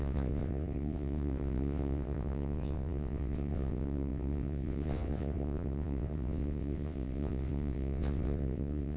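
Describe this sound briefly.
Sagano Romantic Train's SK200 passenger car running along the track: a steady, loud wheel-and-rail rumble with irregular clicks and clacks from the wheels.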